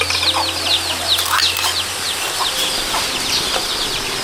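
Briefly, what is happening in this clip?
Chickens clucking and chirping.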